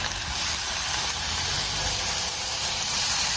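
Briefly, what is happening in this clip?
Steady, even sizzling hiss with a few faint ticks.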